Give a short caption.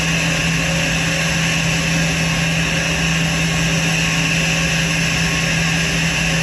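Airbus A320's jet engines idling: a steady rushing noise with a constant low hum and a high whine running through it. The engines are kept running because the aircraft's APU is inoperative and ground power has not yet been connected.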